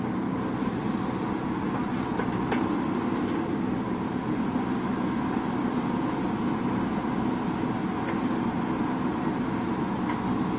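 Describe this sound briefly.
JCB backhoe loader's diesel engine running with a steady drone while the backhoe arm swings and digs, with a few faint clicks.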